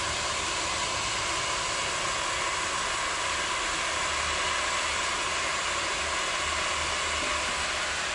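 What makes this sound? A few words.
hair dryer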